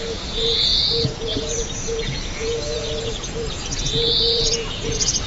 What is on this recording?
Sound effects > Animals
PORTUGAL MORNING LAKE 4
BIRDSONG, NATURE